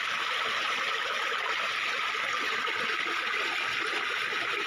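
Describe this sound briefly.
Shallow stream water running steadily over and between rocks.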